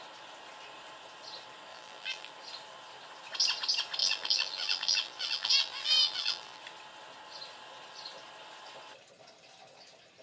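Zebra finch calling: a single call about two seconds in, then a quick run of about eight loud calls lasting some three seconds, with fainter calls before and after. A steady background sound stops about nine seconds in.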